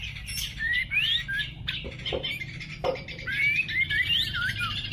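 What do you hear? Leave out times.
A white-rumped shama of the black-legged type singing a varied run of sharp whistled notes that swoop up and down, over a constant high chatter.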